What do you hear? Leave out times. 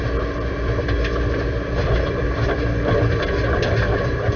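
Deutz-Fahr 5100G tractor engine running steadily while driving, heard from inside the cab, with a few light clicks and rattles.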